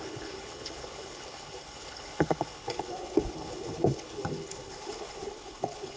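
Underwater swimming-pool ambience heard through a submerged camera: a steady low hum, with a cluster of sharp clicks and knocks about two to four seconds in.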